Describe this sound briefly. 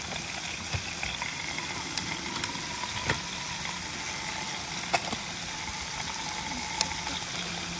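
Slices of pork belly sizzling steadily on a grill pan over a portable butane stove, with a few sharp clicks of metal tongs and scissors working the meat.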